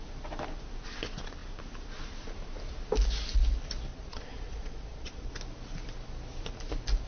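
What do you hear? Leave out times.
Trading cards and card packs being handled on a table: scattered light clicks and rustles with a few soft thumps.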